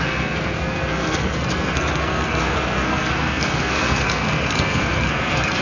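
Heavy diesel engine of a concrete pump truck running steadily at a concrete pour, a constant low rumble.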